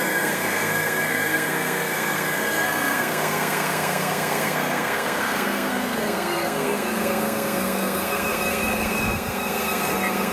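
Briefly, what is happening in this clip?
ProForm Endurance treadmill's drive motor and belt speeding up.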